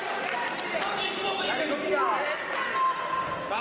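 Voices of men shouting and talking over one another, echoing in a large sports hall, with a short held high call about three seconds in.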